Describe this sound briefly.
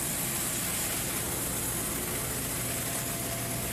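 Claas Lexion 570C combine harvester running while harvesting maize: a steady drone of the diesel engine and threshing machinery.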